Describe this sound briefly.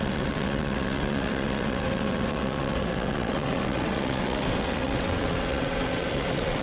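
ASV RT40 compact track loader's diesel engine running under load while it drives a hydraulic Harley rake, whose toothed drum churns through the soil. The machine noise is steady.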